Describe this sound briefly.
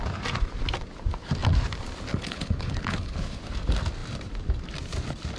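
Rustling, crackling and small knocks of a fabric cover on a snowmobile sled being handled and tied down.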